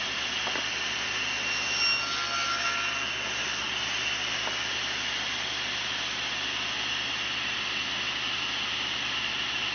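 SawStop table saw running with a steady whine. About two seconds in, the blade cuts a shallow groove along a small piece of wood for about a second and a half. This is a test cut to check the blade height for a 3/8-inch-deep groove.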